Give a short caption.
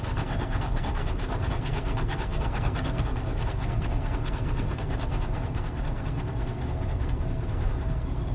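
TOZ Penkala Mirna fountain pen with a medium nib scratching across paper in quick, repeated hatching strokes as it fills in an ink swatch.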